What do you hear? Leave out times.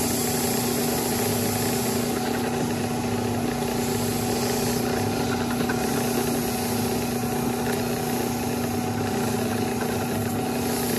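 Craftsman benchtop drill press motor running steadily with an even hum, spinning an engine valve while a gray Scotch-Brite pad is held dry against the valve head, adding a scrubbing hiss.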